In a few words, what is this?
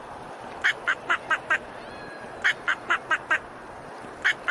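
duck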